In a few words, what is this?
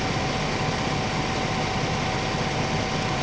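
car engine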